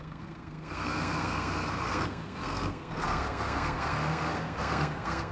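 Concrete mixer truck's diesel engine running, much louder from about half a second in.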